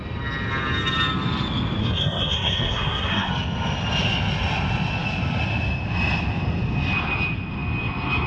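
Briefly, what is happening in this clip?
Jet airliner's engines heard from inside the cabin.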